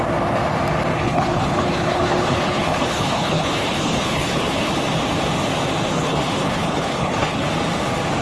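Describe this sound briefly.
Boeing 737-800's CFM56-7B turbofan engines running steadily, a constant even noise with faint steady tones and no change in level.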